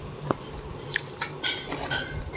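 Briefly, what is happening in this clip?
Scattered clinks and taps of steel plates and bowls as people eat a meal by hand, over a steady low hum.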